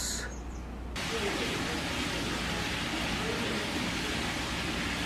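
Steady, even hiss of background noise that starts abruptly about a second in, with faint indistinct sounds beneath it.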